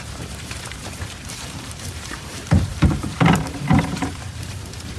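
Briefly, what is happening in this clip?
American bison herd walking over grass, hooves lightly pattering.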